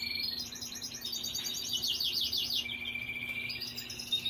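European goldfinches singing: a continuous twitter of quick, high, down-slurred notes from more than one bird.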